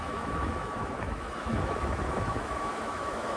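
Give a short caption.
Mountain passenger train running, a steady rumble of wheels on rails with a thin steady whine, and wind rushing past the open window.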